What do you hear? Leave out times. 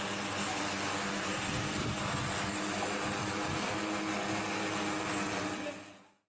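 Multirotor spraying drone hovering, its propellers giving a loud, steady droning hum with several held tones.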